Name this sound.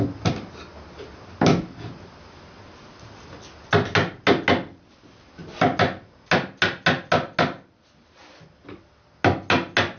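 hammer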